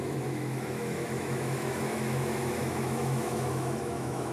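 A pack of dirt-track Crate Sportsman stock cars racing past, their V8 engines droning together at speed with a steady, loud hum that swells a little past the middle.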